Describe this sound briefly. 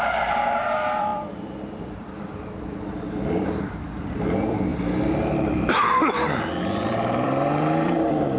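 BMW M3 drifting.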